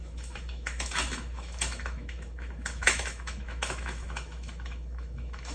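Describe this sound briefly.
Kitchen handling noises.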